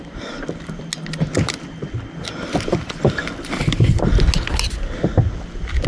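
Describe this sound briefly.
Irregular clicks, knocks and rattles of fishing gear being handled aboard a small inflatable boat.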